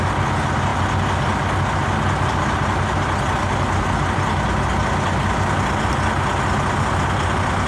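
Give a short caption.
Heavy diesel truck engine idling steadily, an even low rumble that does not change.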